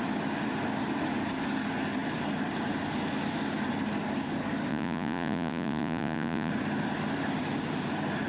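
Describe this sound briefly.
Diesel-hauled passenger train heard from a car's open end platform: the locomotive's diesel engine drones steadily under the rumble of the car's wheels on the track.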